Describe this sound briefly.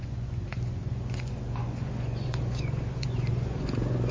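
Street cats licking and chewing food off the pavement.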